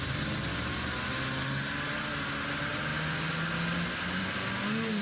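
1980 Yamaha Enticer 300's two-stroke engine idling unevenly, with a short blip of the throttle near the end. It is running poorly on its freshly cleaned carburetor, which the owner thinks points to a fuel pump that needs replacing.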